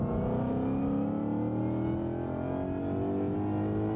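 Supercharged V8 of a Shelby Mustang on a wide-open-throttle pull from about 50 mph in third gear, heard from inside the cabin. The engine note climbs steadily in pitch, dips briefly about two seconds in, then climbs again.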